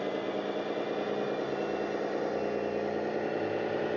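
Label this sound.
RC truck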